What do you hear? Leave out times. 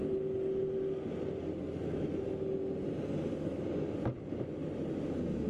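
Skid-steer loader engine running hard.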